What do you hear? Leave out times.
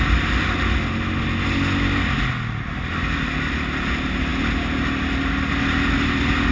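Honda CB250RS single-cylinder four-stroke engine on the move. Its revs climb and fall again and again as it pulls out of bends and shifts gear.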